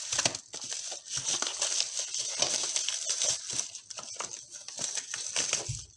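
Crinkly wrapping crackling and rustling as a small DIN-rail energy meter is pulled out of its packaging by hand, in quick irregular crackles that stop about five and a half seconds in.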